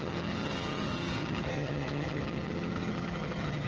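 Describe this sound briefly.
Harley-Davidson 131ci Milwaukee-Eight V-twin, fitted with an S&S 590 cam, running hard on a chassis dyno.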